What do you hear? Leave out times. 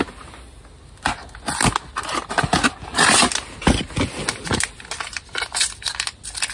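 Packaging being opened.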